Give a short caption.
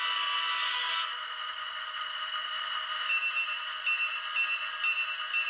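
ESU sound decoder in an HO-scale GP30 model locomotive playing diesel locomotive sounds through its small speaker.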